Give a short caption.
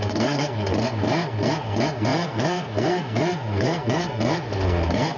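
Dirt bike engine heard close up from an onboard camera.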